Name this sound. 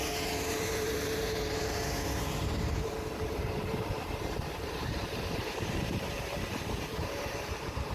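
engine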